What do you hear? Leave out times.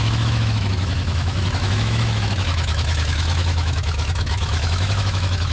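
The engine of a 1988 Ford E250 camper van running and being revved in repeated swells as the van pulls away under its own power after sitting over 20 years.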